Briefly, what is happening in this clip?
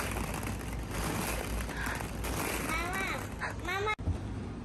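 Plastic ball-pit balls rustling and clattering as children shift among them.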